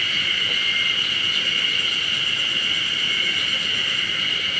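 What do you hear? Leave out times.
Forest insect chorus: a steady, unbroken high-pitched drone that holds one level throughout.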